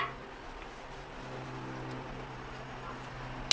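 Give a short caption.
Canvas weapons bag being rolled up and strapped, the fabric rustling now and then.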